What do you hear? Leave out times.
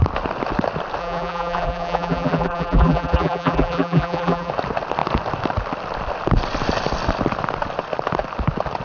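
Steady rain falling on a tarp shelter roof: a dense scatter of separate drops striking.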